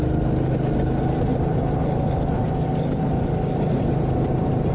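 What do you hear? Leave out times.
Go-kart engine heard from the driver's seat, running steadily at speed.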